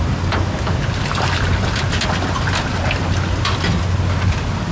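Small boat's motor running steadily over water noise, with a few scattered knocks.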